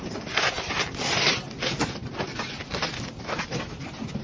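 Hexagonal sawdust-charcoal briquettes being handled into a plastic-lined cardboard box: irregular rustling and scraping of the sticks, plastic and cardboard, with small knocks. The loudest rustle comes about a second in.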